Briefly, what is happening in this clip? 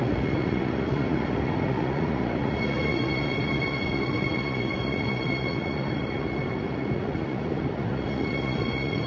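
Israel Railways passenger train pulling into an underground station platform: a steady running rumble with high wheel squeal tones, gradually fading as the train moves off down the platform.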